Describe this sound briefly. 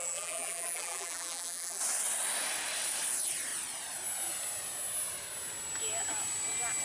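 Electric ducted fan of a Freewing F-104 RC jet whining as it powers up for the takeoff run and climbs out.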